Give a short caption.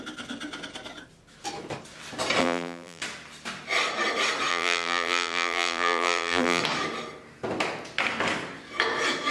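Hand rasp scraping back and forth along a wooden axe handle held in a vise.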